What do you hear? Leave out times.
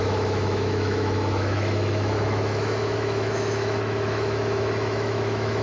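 John Deere 540E skidder's diesel engine running, heard from inside the cab. Its speed shifts a few times.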